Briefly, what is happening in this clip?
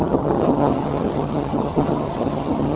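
Thunder rumbling over steady rain.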